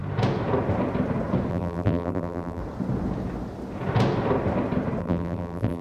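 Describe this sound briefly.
Thunderstorm.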